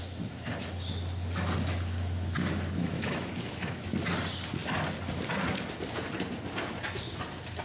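Hoofbeats of a ridden Hanoverian mare moving over the sand footing of an indoor arena, a run of dull strikes that grow louder in the middle as she passes close.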